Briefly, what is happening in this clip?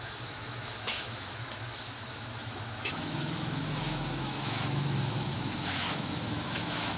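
Radish-stuffed paratha frying in oil on an iron tawa.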